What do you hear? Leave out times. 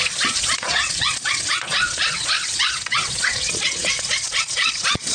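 Chopped garlic sizzling and crackling in hot oil in a wok, a dense patter of small pops over a steady hiss.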